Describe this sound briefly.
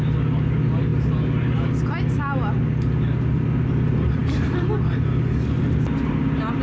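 A train running, heard inside the passenger carriage.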